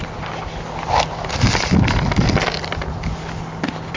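Footsteps crunching on gravel, a few irregular steps.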